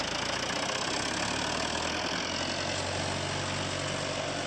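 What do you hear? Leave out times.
MAN AS440A tractor's diesel engine running as the tractor pulls away and drives by, its pitch rising and falling with the throttle.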